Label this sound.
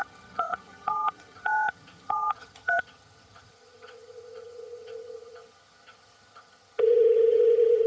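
mobile phone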